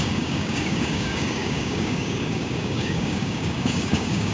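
A train running by with a steady low rumble.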